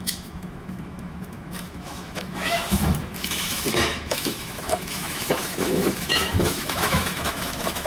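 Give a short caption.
A screwdriver and small metal parts working on a ceiling fan's housing.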